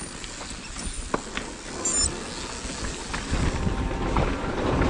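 Mountain bike riding down a dirt trail: wind buffeting the action-camera microphone and tyres rolling over dirt, with scattered sharp clicks and knocks from the bike over bumps.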